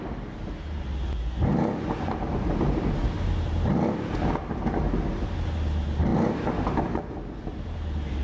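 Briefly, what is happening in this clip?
Mercedes-Benz CLS63 AMG V8 revved again and again while standing, about a dozen short blips, with pops and crackles from the exhaust as the revs fall, the sign of an ECU tune for overrun pops.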